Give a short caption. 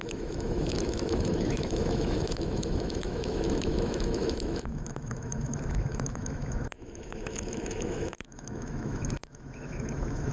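Heavy rain and wind noise on a bicycle-mounted action camera riding fast on a wet road, with frequent sharp ticks of raindrops striking the camera housing.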